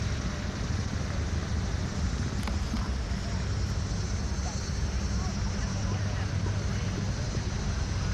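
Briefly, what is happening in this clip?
Outdoor background noise with faint, indistinct voices and a steady low rumble.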